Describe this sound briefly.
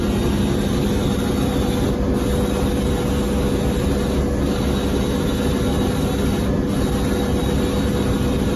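Wide-format inkjet printer running a print on embossed wallpaper rolls: a steady mechanical hum and hiss as the print-head carriage sweeps back and forth across the roll.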